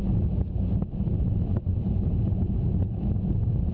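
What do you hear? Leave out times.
The Piper Archer III's four-cylinder Lycoming engine runs steadily as the aircraft rolls over a grass runway, heard inside the cockpit as a loud, deep rumble. A few short knocks cut through it.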